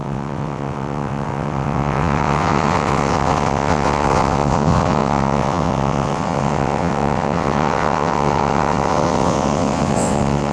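Road traffic: a vehicle passes close by, swelling to its loudest about four seconds in and fading, with more traffic rising again near the end.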